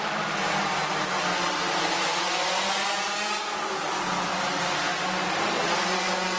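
Small engine of a pocket bike (minimoto) revving hard as it is ridden, its pitch rising and falling, with a sharp drop about three and a half seconds in before it climbs again.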